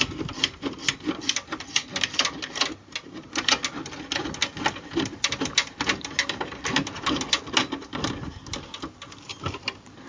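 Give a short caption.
Dense, irregular clicking and rattling of hands working a braided-sleeve cable and its connector inside the metal chassis of an HP ProLiant MicroServer.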